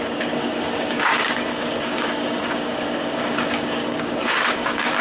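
Dry fettuccine rattling in its cardboard box as it is handled and tipped into a stainless steel pot: a brief rattle about a second in and a louder cluster of clatters near the end, over a steady low hum.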